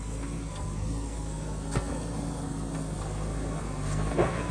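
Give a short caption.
Diesel engine of a JCB backhoe loader running steadily and slowly growing louder, with scattered sharp knocks throughout.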